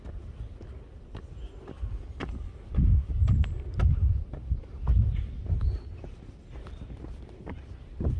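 Footsteps of a walker on a dirt forest trail, with a run of heavier, louder thuds from about three to six seconds in.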